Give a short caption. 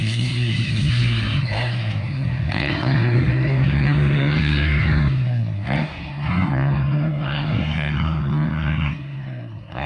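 Off-road motorcycles riding a motocross track, their engines revving up and falling back again and again as they ride past.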